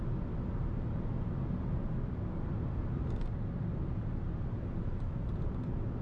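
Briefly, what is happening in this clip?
Audi A3 cruising at highway speed: steady road and engine noise, a dense low rumble with a faint hum, and a few faint ticks.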